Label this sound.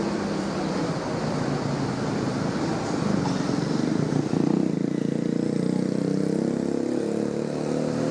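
bus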